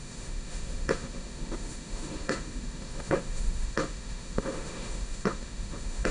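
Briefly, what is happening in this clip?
A pencil tip tapping dots onto fabric laid over a hard table, with a plastic ruler beside it as a guide.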